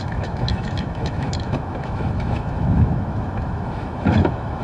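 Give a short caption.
Clay roof tiles knocking and clinking against each other as a tile is handled and set into place by hand, a scattering of sharp knocks over steady background noise.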